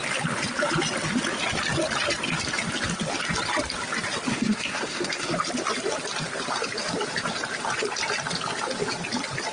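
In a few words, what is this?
stream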